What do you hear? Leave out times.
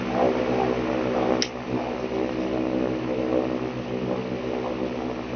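A steady low mechanical hum.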